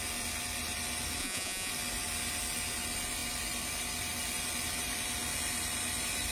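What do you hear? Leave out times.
Laser marking machine running while it frosts a mirror: a steady whir with a high hiss, unbroken and even in level.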